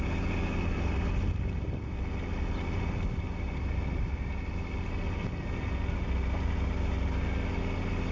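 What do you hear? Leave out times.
Cruise ship Canadian Empress's engine running steadily under way: a constant low drone with a stack of steady hum tones.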